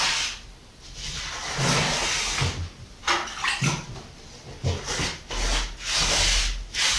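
Clay-and-sand mortar being smeared and worked by hand over a cracked cookstove top. It makes a string of wet, scraping strokes, irregular and about one a second.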